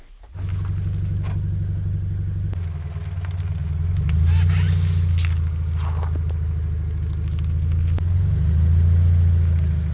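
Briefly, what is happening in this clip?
Car tyre rolling slowly over small objects on tarmac. The car's engine runs steadily close by through most of it, with a burst of crackling and a few sharp pops as things give way under the tyre.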